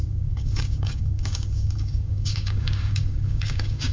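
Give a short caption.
Paper sleeve of a packaged hotel comb being torn open and crinkled by hand.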